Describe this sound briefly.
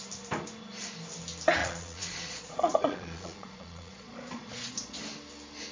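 Water running from a bidet tap into the bowl, with irregular splashing as a cat drinks from it.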